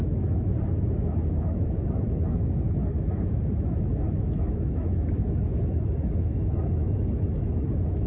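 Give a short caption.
Airbus A321 jet engines at takeoff thrust, with runway rumble, heard inside the passenger cabin: a loud, steady, deep noise during the takeoff run and climb-out.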